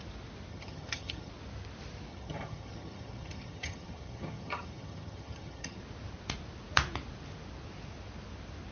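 K'Nex plastic rods and connectors clicking as the model is handled and pieces are fitted together: about eight short sharp clicks, spaced irregularly, the loudest about seven seconds in.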